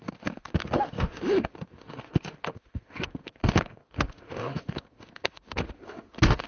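Handling noise from a camera being picked up and moved about: an irregular run of knocks and thumps against the device, with rubbing and scraping between them.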